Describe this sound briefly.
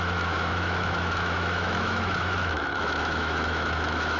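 Gas string trimmer (weed eater) engine running at working speed while cutting grass, loud and steady with a high whine, its low engine note dipping briefly several times.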